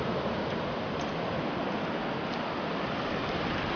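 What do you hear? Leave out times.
Ocean surf washing in, a steady rush of small waves at the water's edge.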